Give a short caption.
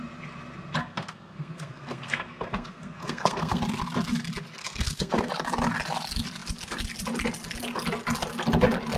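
Twin-shaft shredder's steel cutter discs running with a steady low hum while they crush plastic toy cars, with continual cracking, snapping and crunching of plastic.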